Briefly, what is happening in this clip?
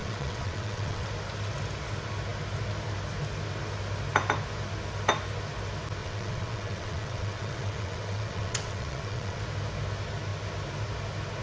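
Gas stove burner running on a high flame under a wok, a steady low drone.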